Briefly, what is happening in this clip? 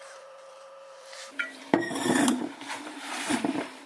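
A person drinking from a water bottle.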